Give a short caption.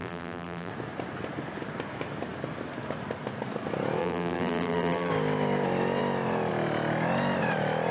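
Sidecar trials motorcycle's engine working at low revs.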